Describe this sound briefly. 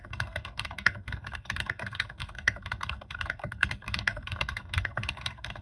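Fast continuous typing on a Bahm Studio Droplet custom mechanical keyboard with linear switches (Cherry MX Black housings with Tecsee Vintage stems, lubed with Krytox 205g0) and Maxkey Ka keycaps.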